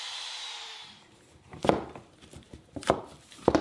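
Compact router spinning down, its whine dropping slightly in pitch and dying away about a second in. Then a few sharp knocks and clacks as workpieces and clamps are handled on a wooden workbench.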